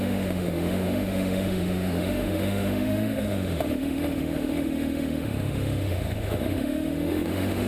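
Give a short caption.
Yamaha Warrior 350 ATV's single-cylinder four-stroke engine running under load on a rough trail, its pitch rising and falling with the throttle.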